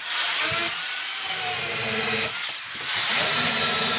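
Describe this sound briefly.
Corded Makita electric chainsaw cutting into a dry Manitoba maple bowl blank, trimming off its corners. The motor runs loud in three long passes with short dips between them.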